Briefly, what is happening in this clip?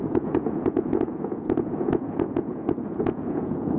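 Fireworks display: a rapid, unbroken series of bangs and crackles from bursting shells, over a steady rumble.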